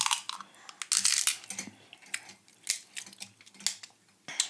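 Scattered sharp clicks and crackles of crab shells being cracked and picked apart while eating, with a louder crackling burst about a second in and another near the end.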